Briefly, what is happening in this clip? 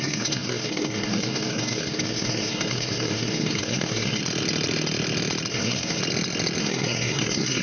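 A small two-stroke engine, of the string-trimmer kind, running steadily without revving.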